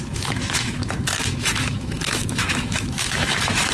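Scissors cutting across the end of a padded paper mailer envelope: a run of irregular crackling, crunching snips as the blades chew through the paper and padding, loudest near the end.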